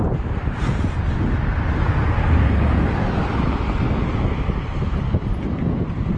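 Wind rushing over the microphone of a bike rider's camera, a steady low rumble, with highway traffic running alongside.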